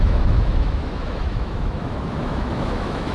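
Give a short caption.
Wind buffeting the microphone over the steady wash of rough surf breaking, in uneven gusts.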